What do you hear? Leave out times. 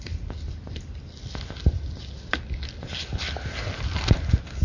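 Dry pine needles and twigs crackling and snapping under hand and foot as scattered short clicks.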